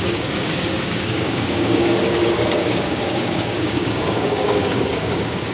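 Model freight train running along layout track: a steady whirring rumble from the locomotive's motor and the wheels on the rails.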